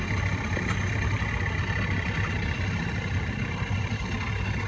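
Steady hum of a running motor, starting abruptly just after the opening and holding even throughout.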